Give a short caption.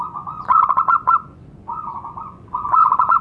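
Zebra doves (perkutut) cooing: rolling coo phrases repeat throughout.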